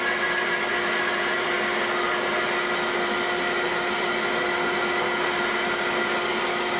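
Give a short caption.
Delta 14-inch bandsaw running steadily with a constant motor hum while its blade cuts through a piece of teak.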